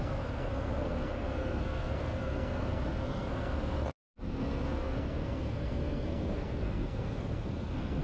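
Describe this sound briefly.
Dirt bike engine running at a steady riding speed, with heavy wind buffeting on the microphone.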